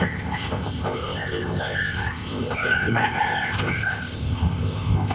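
A rooster crowing, with whistled notes from a young caged white-rumped shama, over a low steady hum.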